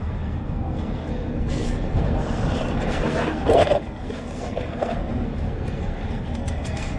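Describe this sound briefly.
Wind rumbling on the microphone, with scattered clicks and knocks of handling as a fish is pulled up on a rope and dealt with on the concrete.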